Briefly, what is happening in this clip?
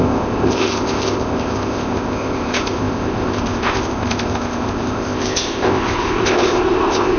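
Professional kitchen background: a steady din.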